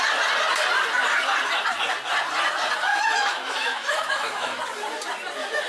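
Comedy club audience laughing at a punchline, loudest at the start and gradually dying down.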